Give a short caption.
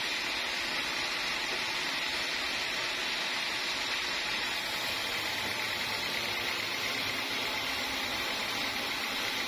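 Band sawmill blade sawing lengthwise through a hard acacia log, with the saw running at a steady, even noise and a hissing edge.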